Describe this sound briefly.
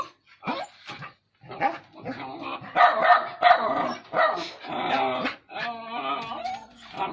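Dog barking and yelping in repeated bouts while attacking a wild cat.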